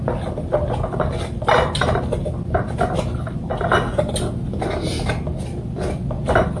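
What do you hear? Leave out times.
A metal spoon scraping the soft meat out of the inside of a young coconut, in a string of short, faint, irregular scrapes.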